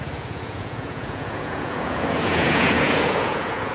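A vehicle passing by: a rush of tyre and road noise that swells and fades, loudest about three seconds in, over a steady low hum.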